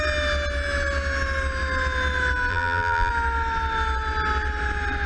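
Seagrave fire engine's siren sounding one long tone that slides slowly and steadily down in pitch, over a steady low rumble from the moving truck.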